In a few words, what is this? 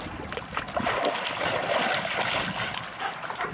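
splashing water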